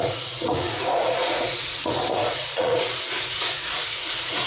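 Garlic and spice paste frying on low heat in oil in a nonstick pan, sizzling steadily as a spatula stirs and scrapes it around the pan. A few sharper spatula strokes stand out, the loudest near three seconds in.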